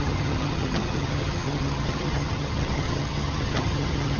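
Motorcycle riding at highway speed: steady engine and wind noise, with a low thump about every second and a half.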